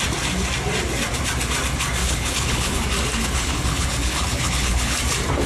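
A light-up toothbrush scrubbing teeth in quick, faint, repeated brushing strokes.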